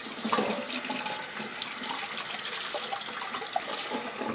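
Kitchen tap running water into a sink, a steady rush of water.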